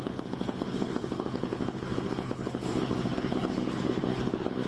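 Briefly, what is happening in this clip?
Single-stage snow blower's small engine running steadily as it throws snow.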